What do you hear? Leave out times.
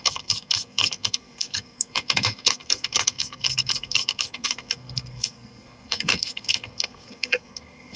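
Small screwdriver tightening the heatsink screws on a laptop's CPU/GPU cooler: a run of light, irregular metallic clicks and ticks as the bit seats and turns in the screw heads and the hands shift on the chassis.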